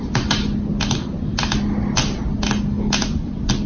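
Long fingernails tapping on a hard tabletop: sharp, irregular clicks, often in quick pairs, about a dozen in four seconds, over a faint steady hum.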